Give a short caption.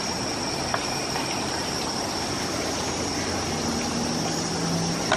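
A steady, high-pitched insect chorus of tropical forest, with a few sharp clicks and ticks scattered through it.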